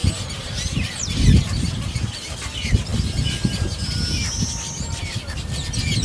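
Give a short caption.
Nesting colony of weaver birds calling: a steady chatter of short chirps and whistles, with a few rising squeals. Low rumbles come and go beneath it.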